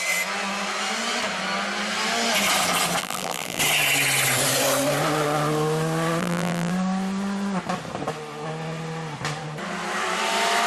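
Skoda Fabia R5 rally car's turbocharged four-cylinder engine driven hard: its pitch climbs under acceleration and drops back at gear changes and braking, over and over. A second pass starts abruptly about seven and a half seconds in.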